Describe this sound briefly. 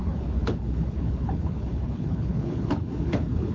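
Meat cleaver chopping yellowfin tuna on a wooden deck: repeated sharp knocks at an uneven pace. A steady low rumble runs underneath.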